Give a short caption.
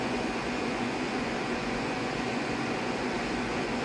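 Steady machine hum from a powered-up Brother TC-324N CNC drilling and tapping center standing idle, with a low steady tone and a faint high whine over even noise.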